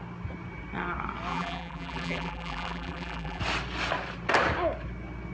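Rustling and handling as a gift is unwrapped and its contents taken out, with two sharp clacks about four seconds in, the loudest sounds, as things hit the wooden floor. Faint voices murmur underneath.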